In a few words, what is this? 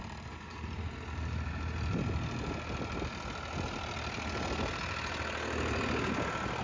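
tractor engine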